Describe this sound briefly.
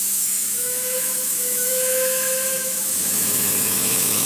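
1.5-inch-scale (7.5-inch-gauge) live-steam locomotive working on the track.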